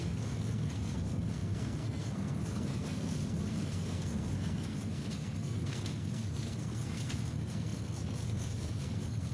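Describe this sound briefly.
KTM-5M3 (71-605) tram running along the line, heard from inside the passenger car: a steady low rumble of wheels on rails and traction motors, with frequent small clicks and rattles.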